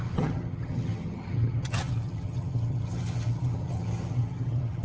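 Water bubbling in a stainless steel pot as handfuls of chopped leafy greens are dropped in. A sharp click comes about half a second in, a knock about two seconds in, and then the bubbling gets louder, over a steady low hum.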